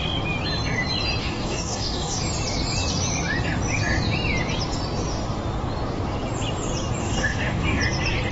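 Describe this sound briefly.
A chorus of several wild songbirds chirping and singing, with many short overlapping calls and whistled notes, over a steady outdoor background hiss.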